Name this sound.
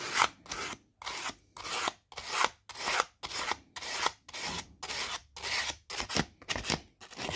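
sandpaper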